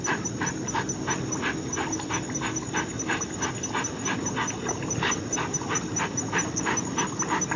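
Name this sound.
dog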